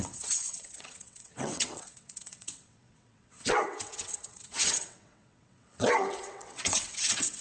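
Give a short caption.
Large mastiff-type dog giving a few short, sudden barks.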